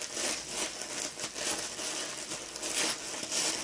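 Tissue paper rustling and crinkling as it is unwrapped by hand, with a few louder crinkles about half a second in, at about three seconds and just after.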